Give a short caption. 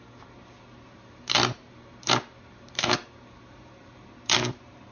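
High-voltage arc on a Jacob's ladder powered by a microwave oven transformer, buzzing in short bursts.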